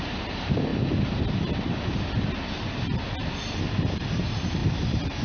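Freight train of tank and covered wagons rolling past, a loud steady rumble of steel wheels on rail with a recurring low beat.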